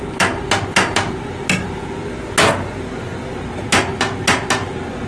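Plastic toilet seat lid in a train restroom being worked by hand, knocking sharply about ten times, the loudest about two and a half seconds in. A steady rumble of the moving train runs underneath.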